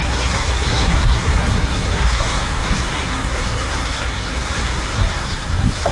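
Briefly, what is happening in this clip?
Wind buffeting the microphone in uneven gusts over a steady outdoor hiss, with faint short high chirps scattered through.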